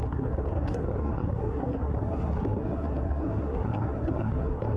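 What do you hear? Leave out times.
Steady drone of a Dodge Dakota pickup driving on a wet road, heard inside the cab: low engine and road noise with tyre hiss from the wet pavement.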